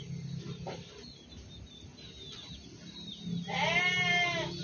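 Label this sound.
goat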